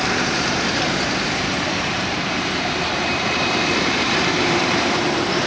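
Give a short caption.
A line of modern New Holland, Claas and John Deere tractors driving past close by, their diesel engines running steadily.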